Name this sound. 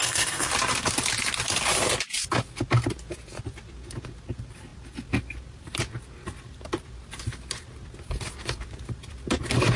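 plastic sleeves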